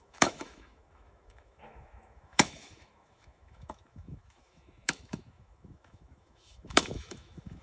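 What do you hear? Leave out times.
An axe splitting firewood rounds.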